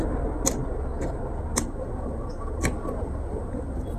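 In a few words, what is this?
rooster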